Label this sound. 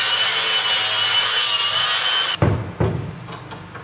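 power tool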